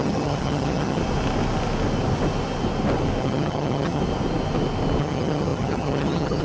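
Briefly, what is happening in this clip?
Steady engine and road noise heard from inside a moving city bus, with a few rattling clicks.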